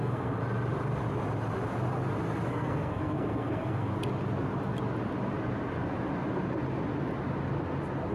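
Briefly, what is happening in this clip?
Steady outdoor city background noise, a low even rumble like distant traffic.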